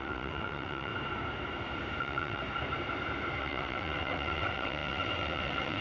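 Alstom X'Trapolis 100 electric train running: a steady rumble with high, even whining tones from its electrics, growing slightly louder toward the end.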